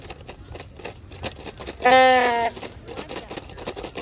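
A man's drawn-out shout across the pitch, one call held for under a second about two seconds in, with a steady high whine underneath.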